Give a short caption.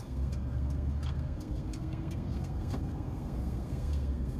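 Steady low rumble of a car driving along a paved town road, engine and tyre noise.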